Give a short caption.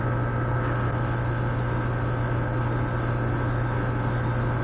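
Hobby spray booth's exhaust fan running with a steady hum, over an even hiss of air from the airbrush spraying.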